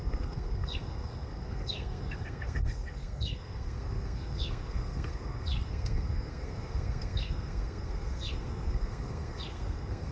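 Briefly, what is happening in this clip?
Insects chirping.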